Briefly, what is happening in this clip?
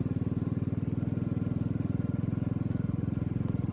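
Motorcycle engine running steadily while riding along a muddy dirt track.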